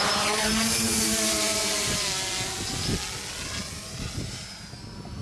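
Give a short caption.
TBS Discovery quadcopter's electric motors and propellers spinning up with a steady high whine.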